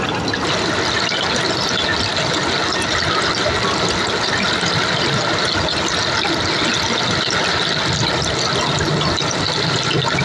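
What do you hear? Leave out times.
Shallow river water trickling and babbling over and between stones, a steady splashy flow full of small drips and gurgles.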